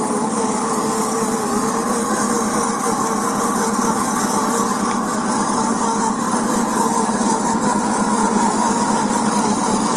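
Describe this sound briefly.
A 1/10 scale RC crawler's 55-turn electric motor and spur-and-pinion gears whining steadily as it drives.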